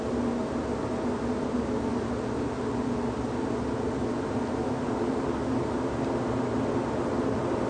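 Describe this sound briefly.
Steady low hum of a bathroom ceiling exhaust fan.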